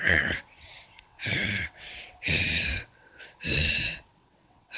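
A person making about five short, breathy vocal sounds, each about half a second long and roughly a second apart, with no words.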